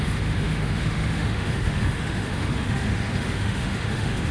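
Steady engine and road noise inside a vehicle driving through a heavy downpour, with rain beating on the body and wet tyres hissing.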